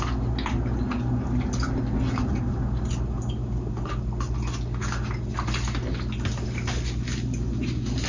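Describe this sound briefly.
A person chewing fast food, with scattered soft mouth clicks throughout, over a steady low hum.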